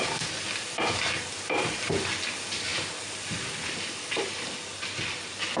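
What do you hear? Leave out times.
Wooden spatula stirring and scraping whole spices, dried red chillies and cashew nuts around a ceramic frying pan: many short, irregular scrapes and clicks over a faint sizzle of oil on low heat.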